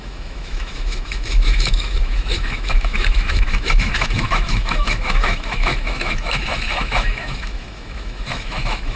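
A long knife sawing and chopping through a barracuda on a plastic cooler lid: a quick, uneven run of crunching clicks and scrapes as the blade works through the body. A low rumble of wind and water sits underneath.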